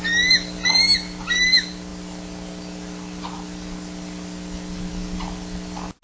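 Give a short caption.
Bald eagle calling.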